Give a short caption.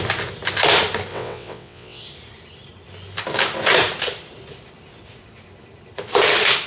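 Knocks, clatter and cracking as a two-part wing mould is pried apart with a screwdriver along its seam to release the cured composite wing.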